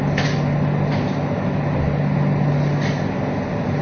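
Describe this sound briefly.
Steady electrical and mechanical hum of a shop's wall-mounted air conditioners.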